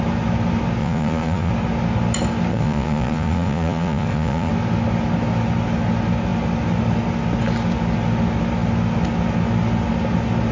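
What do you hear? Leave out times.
Steady low machine hum, with three faint clinks of a metal spoon against a glass mixing bowl as thick idli batter is beaten by hand.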